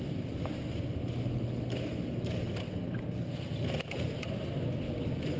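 Steady low rumble of movement and handling noise on a body-worn camera, with a few sharp clicks, the clearest about halfway through and just before the end.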